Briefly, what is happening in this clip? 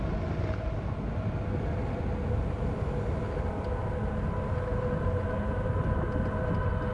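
Ambient soundscore.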